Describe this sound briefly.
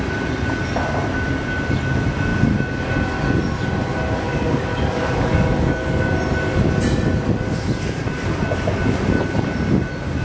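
Double-stack intermodal freight train of loaded well cars passing close by, its wheels rumbling steadily on the rails.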